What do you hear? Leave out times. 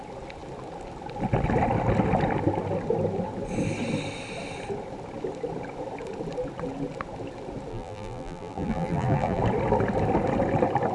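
Scuba diver breathing through a regulator underwater: a short hiss on each inhale.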